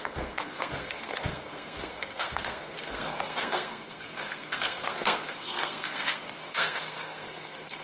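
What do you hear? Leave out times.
Handling noise as the camera is moved about indoors: scattered light clicks and knocks, some with soft thumps.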